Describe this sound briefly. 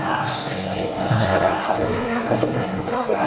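A basketball bouncing on a hardwood gym floor, with many voices of players and spectators talking and calling out over each other in a large echoing gym.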